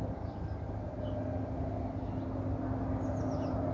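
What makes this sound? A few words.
jet engine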